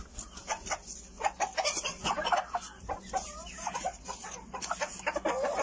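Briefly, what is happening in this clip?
Cochin bantam chickens clucking.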